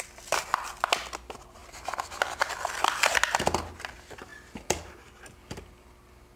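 Clear plastic blister packaging crinkling and crackling as it is torn open and peeled off a Hot Wheels die-cast toy truck, busiest around the middle, followed by a few sharp knocks as the small metal truck is handled and set down on a table.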